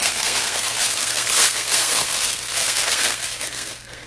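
A clear plastic bag crinkling and rustling steadily as hands rummage in it, pulling out paper yarn ball bands.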